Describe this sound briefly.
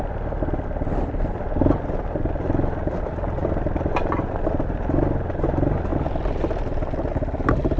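Honda SL230's single-cylinder four-stroke engine running through an aftermarket muffler as the bike rides along at a steady pace.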